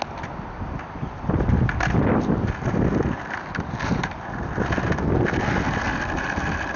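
Skateboard wheels rolling over asphalt, an uneven rumble that starts about one and a half seconds in, after a sharp clack of the board near the start.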